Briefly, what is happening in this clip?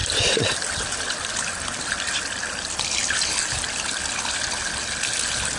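A thin jet of water from the base of a hot tub splashing and trickling steadily onto wet stone paving slabs.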